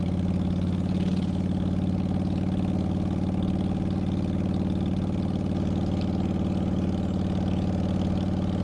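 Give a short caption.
Motorcycle engine running while riding, its pitch climbing slowly with the revs.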